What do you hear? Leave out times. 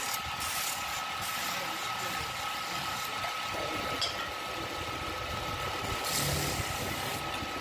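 Metal-spinning lathe running while a hand-held tool is pressed against a spinning aluminium disc, forming it over a mandrel into a bowl: a steady whine with frequent scraping and clicking from the tool on the metal.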